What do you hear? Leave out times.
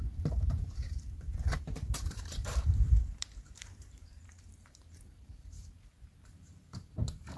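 Scuffs, steps and knocks of a person climbing over bare rock and onto a mud wall.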